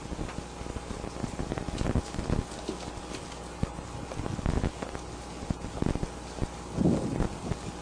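A handful of dull, irregular knocks and thumps, about five, over steady wind noise and a low hum.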